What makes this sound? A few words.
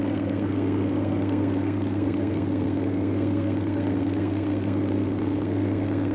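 motorcycle engine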